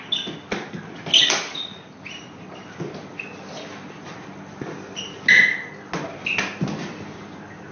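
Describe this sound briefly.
Shoes squeaking and scuffing on a wooden floor, with slaps of hands and forearms meeting during close sparring. They come in quick irregular clusters with short pauses.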